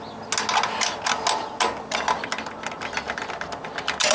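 Ratchet wrench clicking in short runs as the two carburetor mounting nuts on a riding mower's Briggs & Stratton engine are tightened. The loudest is a fast run of clicks near the end.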